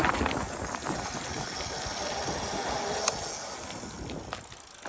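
Razor electric scooter rolling over rough, cracked concrete, its small wheels and frame rattling. The noise dies away as it slows to a stop.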